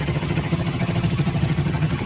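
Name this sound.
motorcycle engine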